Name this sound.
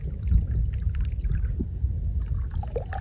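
water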